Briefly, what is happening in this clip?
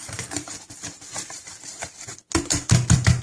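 A wire whisk beating pancake batter in a stainless steel bowl. It starts as soft, uneven stirring into the dry flour.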